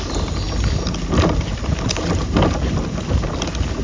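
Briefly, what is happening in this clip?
Kayak being paddled.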